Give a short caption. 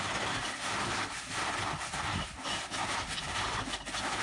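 Oreo cookies being broken up by hand in a bowl.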